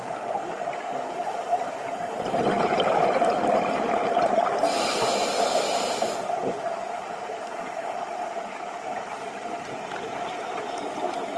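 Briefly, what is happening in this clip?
Scuba regulator breathing heard underwater: two long breaths, each a swell of bubbling with a sharp hiss from the regulator, over a steady underwater murmur.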